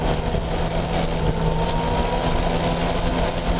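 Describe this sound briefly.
Kawasaki motorcycle's inline-four engine running under way, with wind rushing over the onboard microphone.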